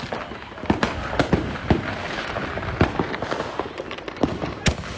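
Many fireworks and firecrackers going off at once: a continuous crackling with sharp, irregular bangs and pops throughout.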